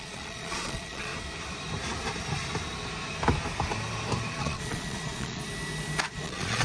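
Self-service car wash vacuum running, a steady rush of suction through the hose as the nozzle is worked over the car's carpet and seat fabric, with a few small knocks of the nozzle.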